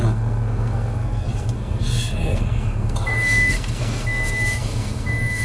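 Car idling with a steady low hum inside the cabin. A little past halfway the car's warning chime starts, short high beeps on one pitch about once a second.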